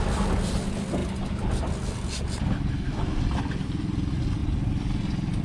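Yamaha 40 outboard motor running steadily, a low drone under the hiss of wind and water.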